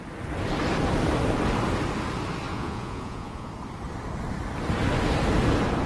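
Sea surf breaking and washing up a beach, a steady rush that swells twice, about a second in and again about five seconds in.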